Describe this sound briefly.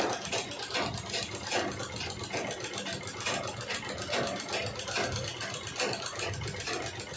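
Black Sandeep domestic sewing machine stitching steadily: a fast, even clatter of needle strokes as fabric is fed through.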